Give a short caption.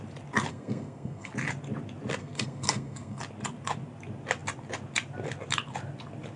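Close-up chewing and biting of raw, crunchy vegetables such as cucumber, mixed with rice, heard as many irregular crunches and wet mouth sounds. A steady low hum runs underneath.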